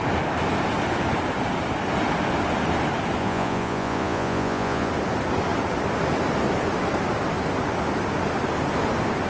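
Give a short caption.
Small cascades of the Pliva River rushing over limestone rocks: a steady, unbroken sound of white water.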